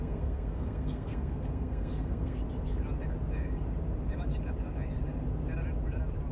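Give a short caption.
Steady low road and engine rumble inside a 1-ton refrigerated box truck cruising at highway speed through a tunnel, with scattered small clicks and rattles.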